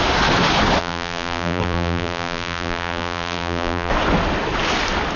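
Swift glacier-fed river current rushing and churning in whitewater, a steady wash of water noise with wind buffeting the microphone.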